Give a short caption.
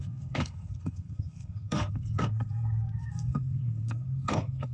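Bolo knife chopping pieces of puffer fish on a round wooden chopping block: about eight sharp knocks of the blade into the wood, several in quick pairs. A low steady hum runs underneath.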